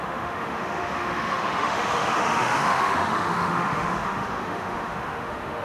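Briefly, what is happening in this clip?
Steady urban traffic noise.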